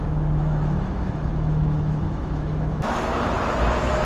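Street traffic: a vehicle engine's steady low hum, giving way about three seconds in to a broader rush of passing cars.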